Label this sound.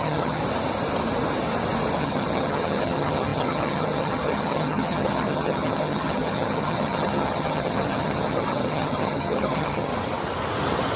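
creek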